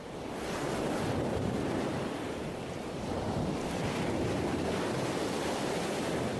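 A rushing, surf-like noise that swells about one and a half seconds in, eases, swells again around the middle, and ebbs toward the end.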